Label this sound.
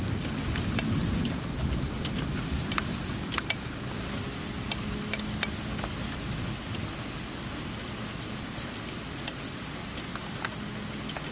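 thunderstorm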